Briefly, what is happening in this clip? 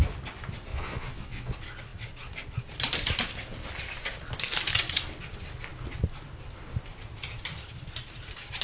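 Miniature dachshund scampering about on a wooden floor: quick light clicks and pattering of its paws and claws.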